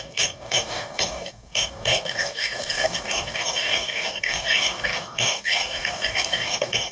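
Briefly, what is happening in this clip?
Metal table knife stirring and smearing frosting on a ceramic plate: a soft, continuous scraping with irregular light clicks as the blade taps and drags on the plate.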